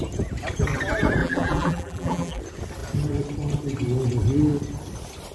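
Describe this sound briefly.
A draft horse team pulling a wagon.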